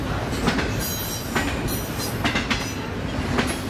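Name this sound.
train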